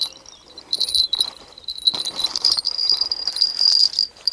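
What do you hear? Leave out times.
Small bite bells on a spinning rod's tip jingling in irregular bursts as the rod is handled.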